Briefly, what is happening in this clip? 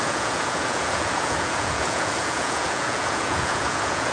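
Clear mountain stream running steadily over boulders in small cascades, an even, unbroken sound of water.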